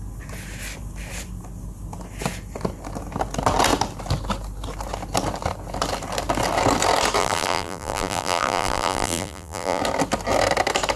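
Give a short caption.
Cardboard box and clear plastic blister packaging being opened and handled: irregular crinkling, tearing and rustling with scattered clicks.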